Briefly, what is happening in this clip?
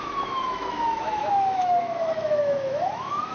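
Fire engine siren heard from inside the cab, wailing: each cycle rises quickly.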